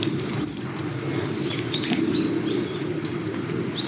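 Forest ambience: a steady low rushing noise, with small birds chirping a few times in the background about halfway through and near the end.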